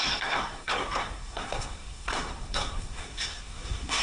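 A steel crank being fitted onto the shaft of a manual sheet-metal bending brake: a series of metal clinks and knocks, with two heavier thumps a little past the middle.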